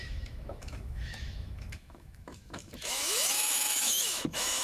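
Cordless drill-driver spinning up, running for about a second and winding down as it drives a screw into a roof-bar mount under a plywood platform. Before it, a couple of short rubbing and knocking sounds.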